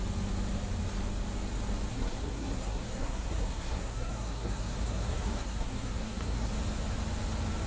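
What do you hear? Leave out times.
Inside the cab of a 1982 Chevrolet Blue Bird school bus cruising on the highway: the engine runs steadily under load over heavy road and wind noise. The engine note climbs slowly a few times.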